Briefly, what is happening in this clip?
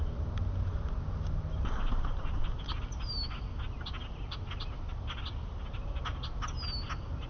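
Outdoor ambience of wild birds from a feeder-cam microphone. Many small clicks and chirps carry on throughout.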